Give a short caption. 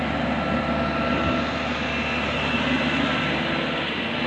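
Diesel engine of a Yanmar YH850 rice combine harvester running steadily at working revs as the machine is driven off a truck.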